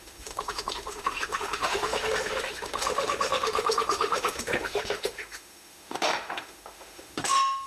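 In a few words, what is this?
shopping basket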